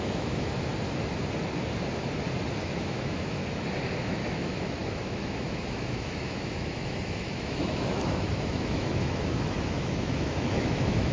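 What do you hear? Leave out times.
Atlantic surf breaking and washing over black volcanic lava rocks.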